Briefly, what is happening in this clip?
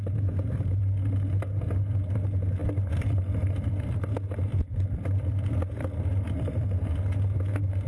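Steady, loud low rumble of road vibration and wind picked up by a seat-post-mounted GoPro Hero 2 in its housing as the bicycle rolls along.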